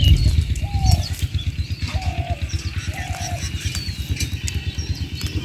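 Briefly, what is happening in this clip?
Small birds chirping and calling on and off, over a steady low, fast throbbing noise.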